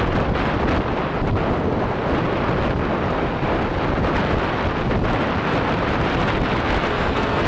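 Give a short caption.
Loud, steady wind rushing over the microphone of a motorcycle's on-board camera at road speed, covering the sound of the bike.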